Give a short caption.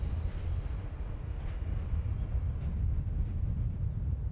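Ballast train's loaded hopper wagons and rear van rumbling away along the track, a low rumble that slowly fades as the train recedes.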